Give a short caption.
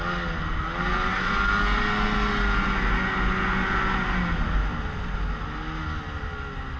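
Snowmobile engine running under way.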